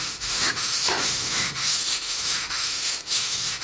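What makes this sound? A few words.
sandpaper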